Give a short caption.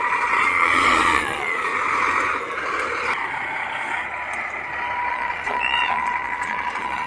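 XCMG wheel loader working its raised bucket over a dump truck, its diesel engine running with a steady high whine.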